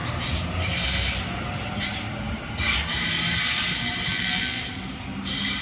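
Sydney Trains Waratah double-deck electric train accelerating away and receding: a faint rising whine from its traction motors in the first second or so, over a low rumble and several separate bursts of hiss.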